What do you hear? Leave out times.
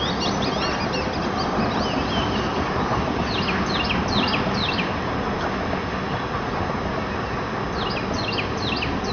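Freight train of oil tank cars rolling steadily past, a continuous rumble and rush of wheels on rail. Birds chirp over it in short clusters several times.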